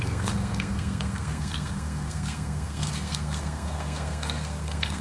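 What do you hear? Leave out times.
Two people chewing and biting into cheeseburgers and French fries, with many small wet mouth clicks and smacks, over a low steady hum.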